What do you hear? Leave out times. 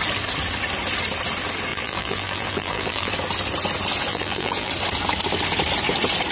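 Water pouring in a steady stream from a homemade fountain of cut plastic containers, splashing into the container below.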